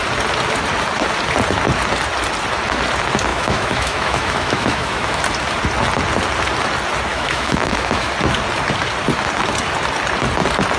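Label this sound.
rain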